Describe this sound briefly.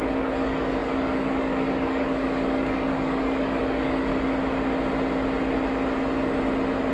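Jeep Wrangler driving on a dirt trail.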